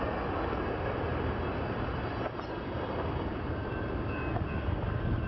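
Amtrak Superliner passenger cars of the Empire Builder rolling past on the rails, a steady, even rumble of wheels and cars going by.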